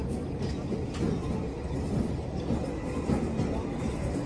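Athens Metro train running along the line, heard from inside the carriage: a steady rumble of wheels on rail with scattered clicks, and a single sharp knock just before the end.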